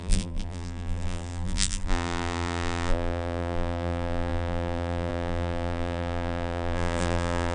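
A few light metallic clinks over a low engine hum, then, about one and a half seconds in, a Liebherr mobile crane's diesel engine running steadily and louder.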